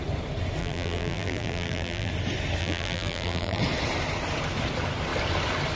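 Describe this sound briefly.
A boat under way: a steady rush of water along the hull and in the wake, with a low rumble of wind on the microphone.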